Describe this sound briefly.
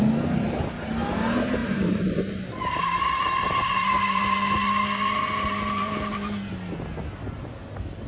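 Ram pickup's engine revving with rising pitch.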